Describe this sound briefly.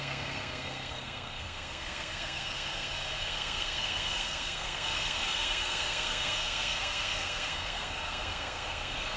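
2015 KTM 690 Enduro R's single-cylinder four-stroke engine running under way as the bike rides along, with wind rushing over the microphone.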